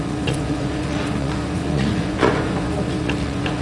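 Scattered small clicks and taps in a quiet hall, the loudest about two seconds in, over a steady low hum.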